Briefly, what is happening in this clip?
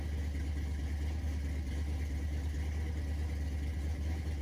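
Loud, steady, low-pitched machine drone that holds an even level and pitch throughout, with no revving or breaks.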